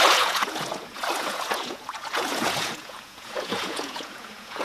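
Shallow water sloshing and splashing in short irregular bursts, loudest in the first second.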